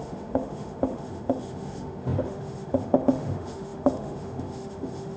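Marker pen writing on a whiteboard: a string of short, irregular taps and strokes, about two or three a second, as the letters are formed.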